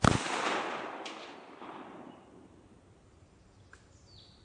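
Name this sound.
rifle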